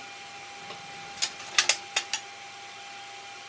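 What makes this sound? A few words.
TIG welder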